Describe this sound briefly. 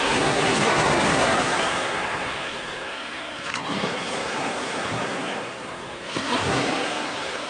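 Ocean surf.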